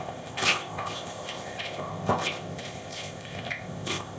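Chopped fresh green beans pushed by hand from a plastic colander into a stainless steel pot: a few soft, scattered rustles and light taps, over a faint steady hum.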